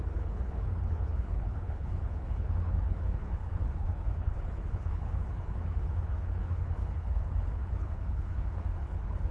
Poznań outskirts, Morasko, around campus construction site - freight train
a sturdy freight train slithering about one kilometer away twined in bells of warning poles, echoed from slender apartment buildings located even further away. birds chirping here and there, a fly taking a breather on the microphone. recording rig a bit too noisy for recording of such quiet space and to pick up of the tumbling train in the distance.